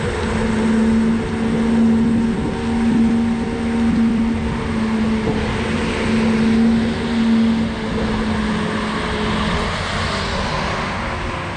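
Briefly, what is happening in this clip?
Ride noise from a vehicle moving along a paved bike path.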